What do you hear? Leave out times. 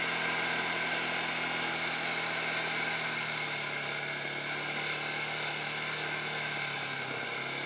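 ATV engine running steadily while it travels along a dirt trail.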